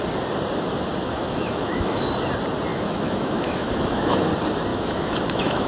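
Forest ambience: a steady, faint rushing background with a few faint bird chirps about halfway through.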